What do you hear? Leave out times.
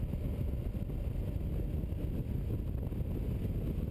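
A motorcycle at road speed: a Yamaha Super Tenere's parallel-twin engine running under a steady rush of wind on the microphone, with faint rises and falls in engine pitch through the bends.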